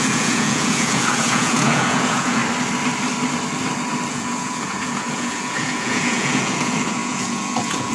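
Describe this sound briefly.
Electric soybean grinding machine running steadily as it grinds soaked soybeans with water into soy milk slurry.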